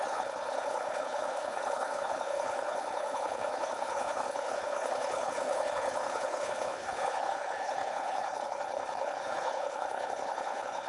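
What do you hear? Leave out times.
MCI D4500 coach's Detroit Diesel Series 60 engine running, with a high whine that rises and falls several times. Heard from inside the bus, on a recording filtered to remove passenger talk, which makes it sound a little odd.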